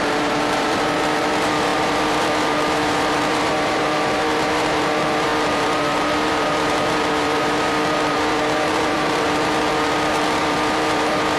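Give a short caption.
Electric motor and propeller of an S800 FPV flying wing heard from its onboard camera in cruising flight: a loud, steady drone with a constant hum and a higher whine that wavers slightly in pitch, over a rush of wind noise.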